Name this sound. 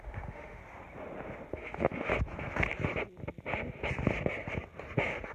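handling noise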